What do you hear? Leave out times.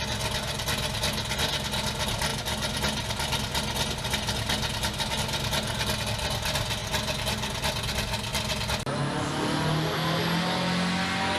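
A car engine running loudly and steadily.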